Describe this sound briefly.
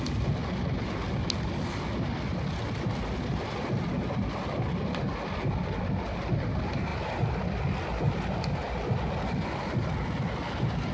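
Heavy rain pelting a car's roof and windows, heard from inside the car: a steady dense rush with scattered sharp ticks of single drops.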